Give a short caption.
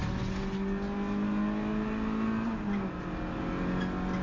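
Renault Clio Sport 182's two-litre four-cylinder engine at high revs, heard from inside the cabin under hard acceleration.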